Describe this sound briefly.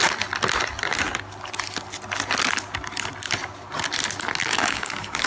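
Plastic food wrapper crinkling under gloved hands.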